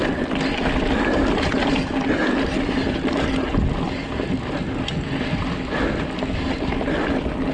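Mountain bike rolling over a rough, stony dirt track: tyres on loose gravel and the bike rattling over bumps, with a louder knock about three and a half seconds in. Wind on the microphone.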